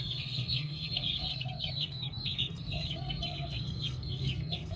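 Many chicks peeping: a dense, continuous chatter of quick high falling peeps. A few times a short run of three or four lower calls from another bird joins in.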